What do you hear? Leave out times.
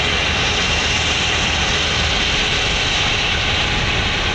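Rolls-Royce Trent XWB turbofans of an Airbus A350-900 running at low thrust as the airliner rolls slowly after landing: a steady jet whine and rush.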